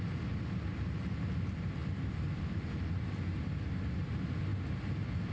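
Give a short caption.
Steady jet airliner cabin noise while the aircraft taxis in to the terminal: an even rushing hiss over a deep rumble.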